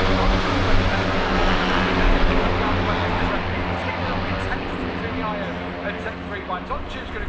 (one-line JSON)
{"title": "Silverstone Circuit, Towcester, UK - british motorcycle grand prix 2022 ... moto three", "date": "2022-08-05 13:15:00", "description": "british motorcycle grand prix 2022 ... moto three free practice two ... zoom h4n pro integral mics ... on mini tripod ...", "latitude": "52.07", "longitude": "-1.01", "altitude": "157", "timezone": "Europe/London"}